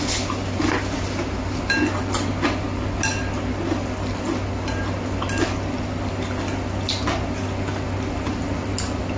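Chopsticks clicking faintly against a ceramic noodle bowl as noodles are picked up, with a couple of short ringing clinks, the clearest about three seconds in. A steady low hum runs underneath.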